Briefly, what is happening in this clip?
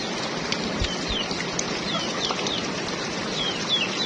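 Steady rain falling, with many short, high, falling peeps from birds, often in pairs, scattered throughout.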